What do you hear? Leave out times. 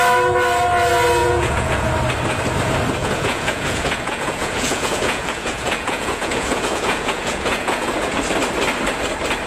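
A GEU-40 diesel locomotive sounds its multi-tone horn as it passes, the chord dipping in pitch, over the low rumble of its engine.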